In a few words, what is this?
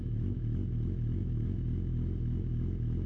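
motorcycle exhaust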